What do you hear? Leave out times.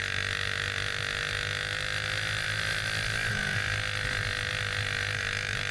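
Racing go-kart engine running hard on a lap of a dirt oval, heard close up from the kart itself; its pitch sags and climbs again several times as the kart lifts for the turns and accelerates down the straights.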